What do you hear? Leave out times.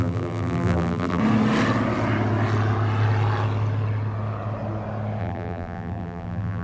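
A propeller-driven light aircraft makes a low, fast pass overhead.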